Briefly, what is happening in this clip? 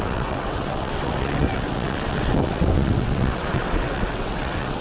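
Small waves washing steadily onto a sandy shore, mixed with wind buffeting the microphone in low, uneven rumbles.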